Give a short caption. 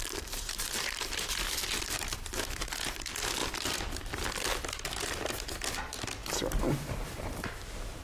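Folded sheet of paper being handled and unfolded.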